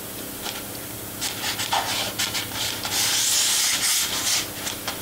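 Hands rubbing and pressing on a cardstock 3D letter, a faint papery swishing with small ticks, and a longer rub about three seconds in.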